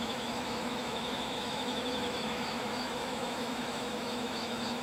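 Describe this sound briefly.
Insects outdoors.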